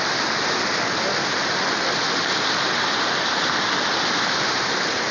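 Steady rush of flowing water from the overflowing reservoir, an even, unbroken hiss.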